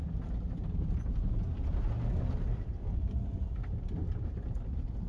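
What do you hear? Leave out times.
Volkswagen Tiguan driving over a rough dirt track, heard from inside the cabin: a steady low rumble of engine and tyres on the uneven ground.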